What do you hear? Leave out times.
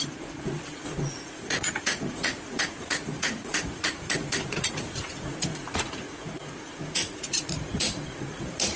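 Blacksmith's hand hammer striking red-hot steel on an anvil while forging a basula (carpenter's adze) blade.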